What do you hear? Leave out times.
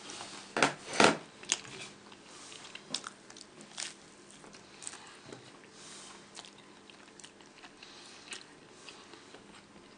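Crisp toast soldiers being bitten and chewed close to the microphone.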